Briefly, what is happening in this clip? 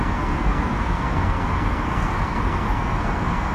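Kyoto Municipal Subway Tozai Line 50 series electric train running at speed through its underground tunnel, heard from inside the car: a steady loud rumble of wheels on rail with a steady whine.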